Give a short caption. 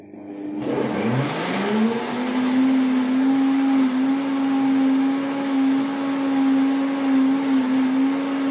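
Countertop blender blending berries and chia seeds.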